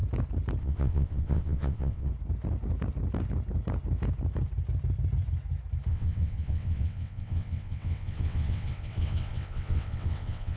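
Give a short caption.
1977 Moto Guzzi T3 California's air-cooled V-twin running at a steady idle through Conti silencers, a low, even exhaust beat.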